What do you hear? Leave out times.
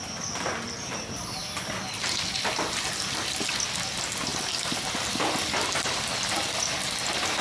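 Potato strips deep-frying in hot oil in an iron karahi.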